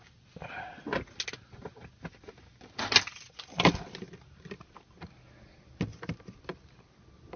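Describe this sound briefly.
Handling noise: rustling, clicks and clatter as a hand-held phone is moved about.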